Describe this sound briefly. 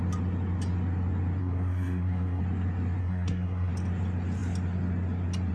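A steady, unchanging low mechanical hum, with scattered light clicks and taps of hand tools and metal fittings being handled in a truck's engine bay.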